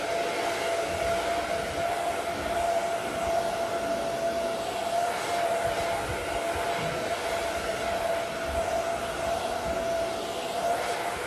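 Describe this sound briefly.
Handheld hair dryer blowing air to dry a wet screen-printing pallet, running steadily with a constant whine over the rush of air.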